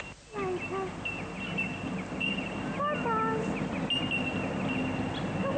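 Bell miners (bellbirds) calling: a constant chorus of short, repeated high ringing notes at one pitch.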